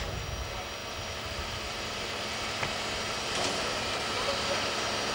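Steam locomotive moving slowly past with a steady hiss of escaping steam over a low rumble, and a few light knocks.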